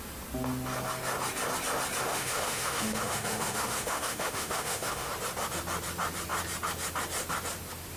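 Soft pastel stick rubbing over paper in quick back-and-forth strokes, about five a second, starting about half a second in and stopping near the end.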